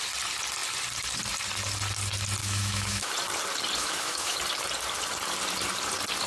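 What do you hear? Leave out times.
Whole pork sausages frying in hot oil in a pan, a steady sizzle with many small crackling pops.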